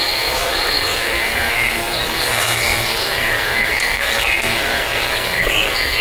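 Several small songbirds chirping and singing over a faint steady outdoor hiss, with a couple of brief faint clicks.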